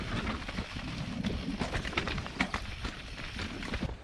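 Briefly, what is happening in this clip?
Mountain bike riding down a rocky dirt singletrack: tyres rumbling and crunching over dirt and stones, the bike rattling with frequent sharp knocks from rocks and roots.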